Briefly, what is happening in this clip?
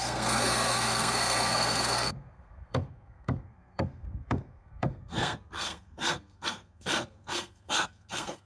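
Woodworking sounds.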